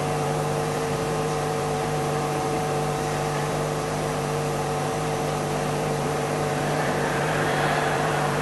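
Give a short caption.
Steady electrical mains hum: a low buzz with a few fainter higher tones over a light hiss.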